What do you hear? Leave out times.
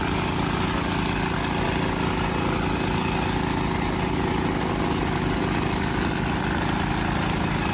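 Small single-cylinder gasoline engine of a portable transfer pump running steadily, pumping spray mix through a hose into a crop-duster's hopper.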